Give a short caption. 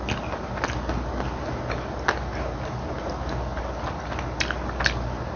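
Close-miked eating sounds of spicy mala xiang guo: wet chewing and bites.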